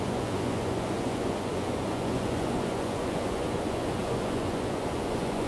福興村, Ji'an Township - Next to farmland
Next to farmland, Dogs barking, The sound of water streams, The weather is very hot
Zoom H2n MS+ XY